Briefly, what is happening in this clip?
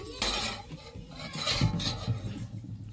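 Metal spatula clinking and scraping on a domed iron saj griddle as thin flatbread is turned over a wood fire, with irregular sharp clicks and knocks throughout.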